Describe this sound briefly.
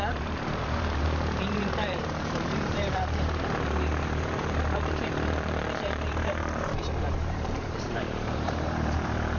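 A light aircraft's piston engine and propeller running steadily, a continuous low drone, with a deep rumble that swells and drops out from time to time.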